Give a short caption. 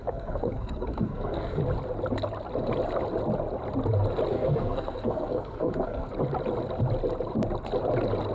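Water lapping and gurgling against the hull of a kayak moving through calm shallow sea water, with irregular low knocks and thuds carried through the hull to the bow-mounted camera.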